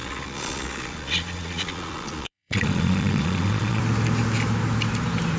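Steady low engine hum, as of a motor vehicle running. It drops out for a moment a little before halfway, then returns louder.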